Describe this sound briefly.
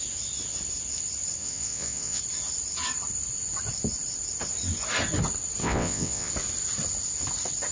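Crickets or other insects droning steadily in a high, pulsing band.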